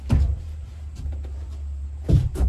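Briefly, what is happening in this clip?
A large sheet of wallboard being handled and lifted against wooden framing: irregular knocks, bumps and scrapes as it hits the studs and rafters.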